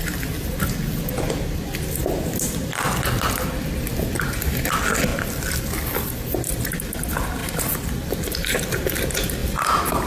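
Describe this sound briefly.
A person biting and chewing steamed snake close to the microphone, with many irregular sharp crunches and clicks.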